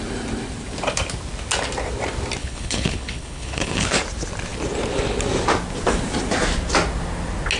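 Scattered light clicks and knocks, about a dozen spread unevenly over several seconds, from things being handled and moved.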